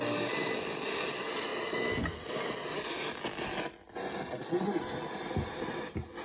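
Radio static hissing, with a few short tones near the start and two sudden brief drop-outs, like a radio sweeping through stations.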